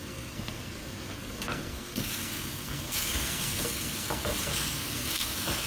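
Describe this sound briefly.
Raw shrimp sizzling in olive oil in a stainless steel skillet while being stirred with a spatula, which scrapes and taps against the pan again and again.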